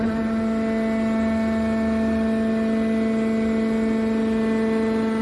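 Hydraulic power unit of a scrap metal compressing machine running: the electric motor and oil pump give a steady, pitched hum.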